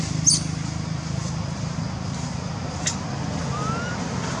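A steady low engine hum, with two sharp clicks and a faint, short rising squeak a little under four seconds in.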